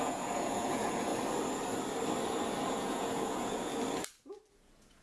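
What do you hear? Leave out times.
Handheld torch flame burning steadily on its minimum setting, a loud, even rushing hiss played over wet acrylic paint to bring up cells.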